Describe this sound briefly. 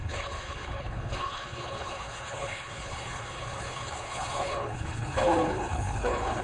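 Union Pacific SD70M locomotive horn blowing for a grade crossing, with two short breaks, over the rumble of the diesel engines.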